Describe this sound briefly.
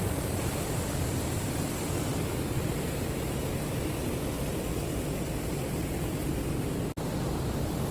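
Small waterfall rushing steadily as the stream pours through a narrow carved rock channel into a pool.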